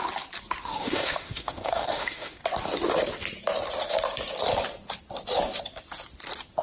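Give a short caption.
Glitter slime handled close to the microphone: irregular sticky crackles, pops and squelches as fingers pull it out of a plastic jar and press it down, with a few sharp clicks in between.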